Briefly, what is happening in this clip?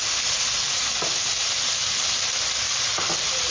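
Diced boneless chicken sizzling in ghee in a non-stick wok, a steady frying hiss. A few light knocks of a silicone spatula as it is stirred.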